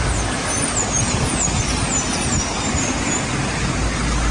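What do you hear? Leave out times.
Outdoor background noise.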